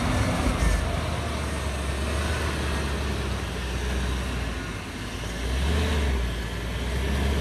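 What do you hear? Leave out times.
Range Rover L322 SUV's engine working at low speed as it crawls uphill over a rocky trail, the revs rising and falling.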